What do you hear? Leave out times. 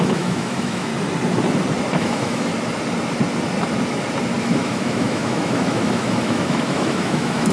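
Automatic tunnel car wash heard from inside the car: cloth brushes scrubbing and slapping against the glass and body over a steady rumble, with scattered knocks.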